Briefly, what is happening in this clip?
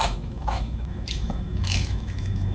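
A person biting into and chewing crisp pizza crust, with a few separate crunches.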